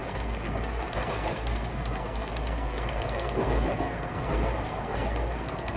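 Passenger train running at speed, heard from inside a coach: a steady rumble and rush of air, with wheels clicking over the rail joints.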